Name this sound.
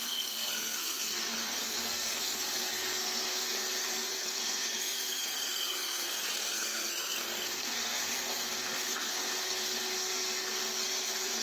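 table saw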